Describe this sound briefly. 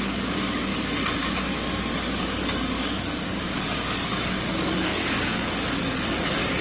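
Sany SC75 mini excavator's diesel engine running steadily while it works, with scattered knocks and scrapes of rock and gravel under the bucket and tracks.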